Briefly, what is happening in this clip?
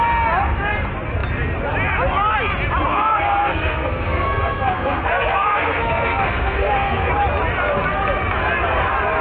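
Field-level shouting of lacrosse players and coaches during live play: many voices calling out at once, overlapping, over a low outdoor stadium background.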